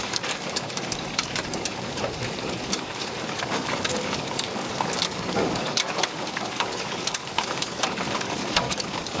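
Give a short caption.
Hail and heavy rain falling on a parked car and the ground. A steady rain hiss carries a dense scatter of sharp ticks from hailstones striking the car's roof.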